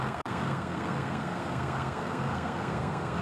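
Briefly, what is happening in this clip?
Pro 275 drag race cars idling unevenly and blipping their throttles after a burnout and while staging.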